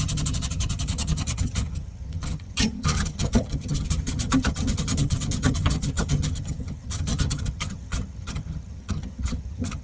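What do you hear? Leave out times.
Ratcheting wrench clicking in quick runs as nuts are tightened, with knocks and rattles from handling the metal frame.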